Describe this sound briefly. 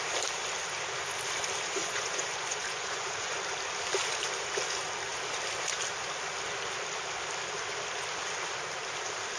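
Steady rush of river water, broken a few times by brief sharp sounds.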